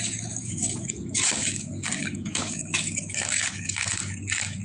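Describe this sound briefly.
Fresh bamboo shoots being peeled: a knife cutting into the tough husk and the stiff sheaths tearing and crackling as they are stripped off.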